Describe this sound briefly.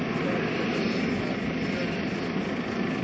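A JetCat PHT3 gas turbine and the main and tail rotors of a large radio-controlled Hughes 500E model helicopter, running steadily as it hovers low: an even turbine whine under a rushing rotor wash.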